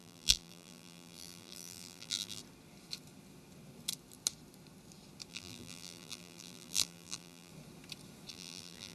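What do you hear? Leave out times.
A small flat-blade screwdriver tip clicking and scraping against a phone's plastic frame and flex cable while prying the cable free of its adhesive.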